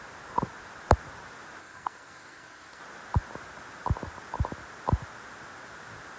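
Wood fire crackling in a metal fire pit: a steady hiss with sharp, irregular pops, the loudest about a second in and a quick run of them in the middle.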